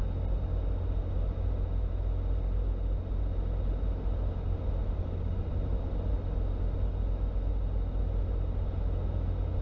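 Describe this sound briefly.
Steady low drone of road, tyre and engine noise inside the cab of a 2012 RAM 2500 pickup driving on the road.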